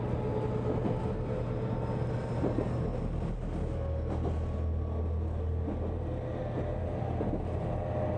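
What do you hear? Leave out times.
JR Kyushu 813 series electric train running, heard from just behind the driver's cab.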